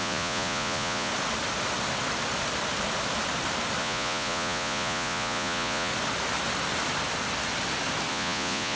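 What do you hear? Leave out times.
Small waterfall and rapids on a partly frozen creek: water rushing steadily.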